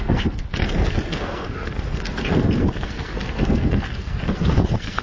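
Wind buffeting the microphone over the rattle and irregular thumps of a mountain bike rolling fast over rocks and roots.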